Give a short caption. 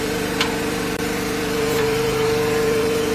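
Electric drain-cleaning machine's motor running steadily, spinning a cable that is being fed into a catch basin against a hard blockage.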